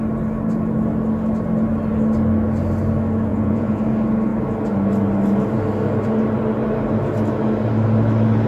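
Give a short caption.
Gondola cable car running with a steady mechanical hum and a few low tones, heard from inside the cabin, growing gradually louder as the cabin nears a station.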